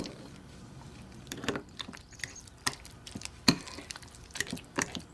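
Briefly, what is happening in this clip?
A metal fork beating cream cheese and egg in a glass bowl.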